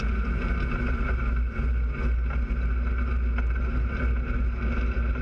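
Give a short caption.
Polaris RZR side-by-side's engine running steadily while driving, over a heavy low rumble; the engine note rises briefly a couple of times with the throttle.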